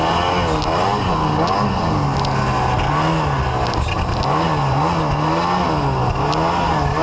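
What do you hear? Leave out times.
Snowmobile engine revving up and down without a break as it is ridden through deep powder.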